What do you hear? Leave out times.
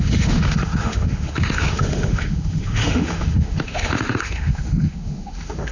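Rain and wind buffeting the microphone, with many small sharp taps of drops and water lapping against an inflatable float tube.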